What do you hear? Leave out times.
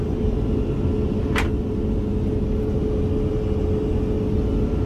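Boeing 787-9 cabin noise in flight: a steady low rumble with a faint steady hum and a few sharp clicks.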